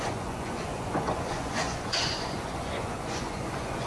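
Light clicks and taps from a folding camp chair's aluminium pole frame as its fabric seat is fitted onto the pole ends, with one sharp metallic click about two seconds in.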